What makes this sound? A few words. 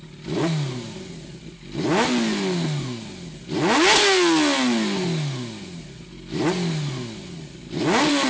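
motorcycle exhaust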